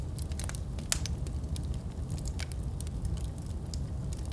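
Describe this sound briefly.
Wood fire burning in a fireplace grate, crackling with irregular sharp pops from the logs over a steady low rumble of flames.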